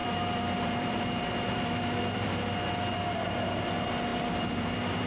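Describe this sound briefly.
Orange Mud Hog 10 cubic foot paddle mixer running, its paddles churning a batch of epoxy polymer concrete. A steady motor drone carries a constant high whine over it.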